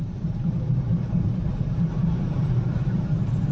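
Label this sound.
truck engine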